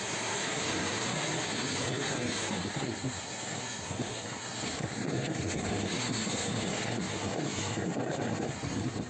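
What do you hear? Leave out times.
Mediterranean sea waves breaking and washing over a rocky shore in surges.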